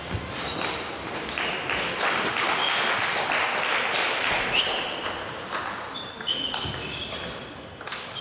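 Table tennis rallies: celluloid balls clicking off bats and tables in quick irregular succession, from several tables at once, with short high squeaks scattered among the clicks.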